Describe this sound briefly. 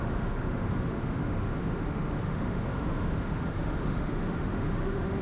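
Metro train.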